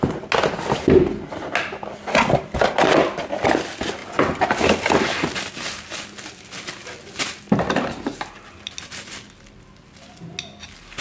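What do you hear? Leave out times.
Cardboard box and packaging inserts being handled and lifted out.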